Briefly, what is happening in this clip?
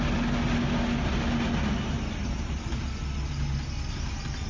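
Rear-mounted engine cooling fan of a Scania N230UB bus roaring loudly with a steady hum.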